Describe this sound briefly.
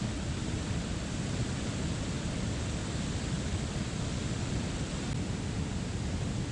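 Steady rushing noise of river rapids, with wind on the microphone.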